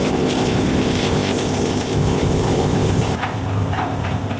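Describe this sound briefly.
Shoe repair finishing machine running, its motor humming steadily while a shoe is pressed against the spinning sanding and buffing wheels with a rough grinding noise.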